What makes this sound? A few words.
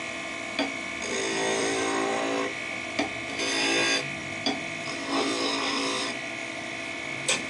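wood lathe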